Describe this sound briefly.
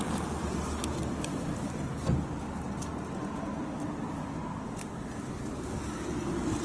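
Steady road traffic noise that swells and fades.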